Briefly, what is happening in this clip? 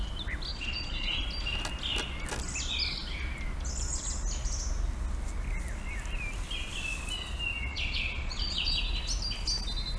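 Several songbirds chirping and trilling at dusk, short calls coming one after another, over a steady low rumble.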